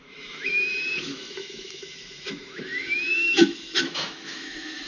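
Old hit and miss engine being turned over slowly by hand on its compression stroke, not running. Its parts give a few light clicks, with two short faint whistling sounds, the second rising in pitch.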